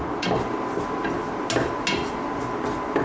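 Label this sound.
spatula on pan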